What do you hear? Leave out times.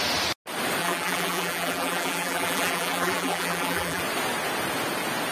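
Heavy typhoon rain pouring down steadily on trees and corrugated metal roofs, a dense continuous hiss.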